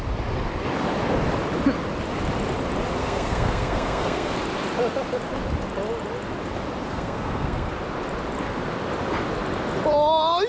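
Ocean surf washing over a rock ledge, a steady rushing wash, with wind buffeting the microphone.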